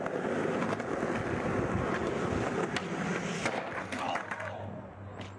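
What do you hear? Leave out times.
Skateboard wheels rolling loudly over a smooth concrete floor, with several sharp wooden clacks of the board along the way.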